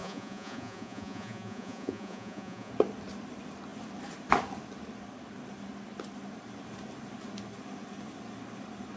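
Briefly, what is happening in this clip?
Cardboard shipping box, packing and paper handled by hand: a few short knocks and taps.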